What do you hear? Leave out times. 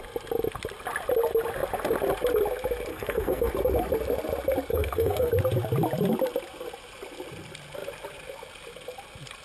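Underwater audio through a camera housing.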